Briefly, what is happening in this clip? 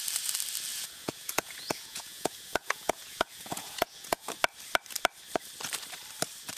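Water in a hot wok of mussels and duck eggs sizzling with a steady hiss.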